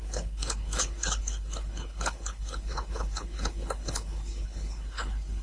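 Small metal parts clicking irregularly as a lock nut is threaded by hand onto the M3 bolt axle of a model plane's tail wheel; the clicks stop about four and a half seconds in.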